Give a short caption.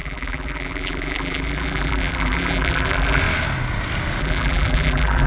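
Yamaha MT-03's 660cc single-cylinder engine under way.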